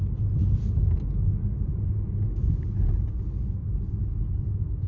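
Cabin sound of a Porsche 718 Cayman GTS 4.0's naturally aspirated 4.0-litre flat-six pulling along at a steady pace, a low drone mixed with road noise, heard from inside the car.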